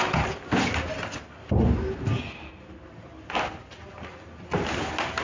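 Scattered light handling knocks with one dull thump about one and a half seconds in, then a cloth rubbing across the board surface near the end.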